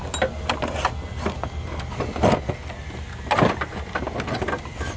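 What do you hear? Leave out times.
Irregular metallic clanks and clicks as the engine-driven fan and fan clutch of a Ford F-150 SVT Lightning are worked off the water pump, over a steady low hum.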